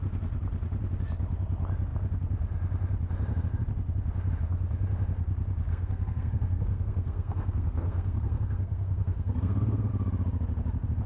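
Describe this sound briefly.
Honda Transalp 600's V-twin engine running as the motorcycle is ridden off-road, the revs rising and falling a few times, with occasional knocks.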